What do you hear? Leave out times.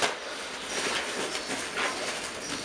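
Large inflated clear plastic bags rustling and crinkling as they are handled and squeezed, a dense, continuous crackle with a few louder bursts.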